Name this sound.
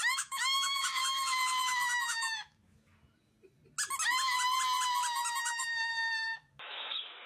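parrot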